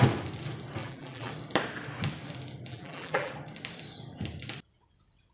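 Irregular light knocks, taps and rustling from hand work on wooden cabinet panels, with no power tool running. The sound cuts off abruptly about four and a half seconds in.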